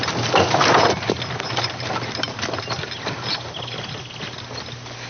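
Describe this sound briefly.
Horse-drawn wooden farm wagon pulling away.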